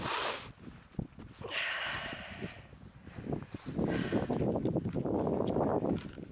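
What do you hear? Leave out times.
Footsteps through boggy moorland grass, with wind buffeting the microphone in uneven gusts, strongest in the later part.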